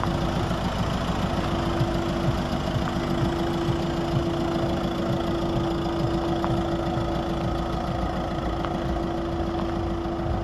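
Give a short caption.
Diesel engine idling steadily with a light clatter, likely the VW Caddy's four-cylinder 1.9 TDI.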